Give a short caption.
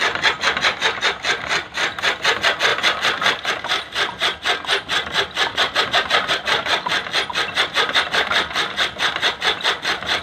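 Bull-driven chaff cutter chopping fodder.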